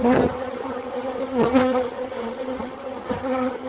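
Honeybee colony buzzing steadily on a brood frame held over an open hive, a low even hum. A few brief thumps cut through it, the loudest about a third of a second in and two close together near the middle.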